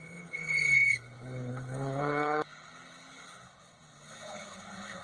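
Rally car: a high, steady squeal, then the engine revving up hard with rising pitch and cutting off abruptly about two and a half seconds in. A lower, quieter engine drone carries on after.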